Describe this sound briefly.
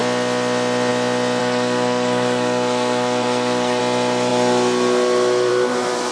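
Haas VF1 CNC mill's endmill cutting C45 carbon steel under flood coolant.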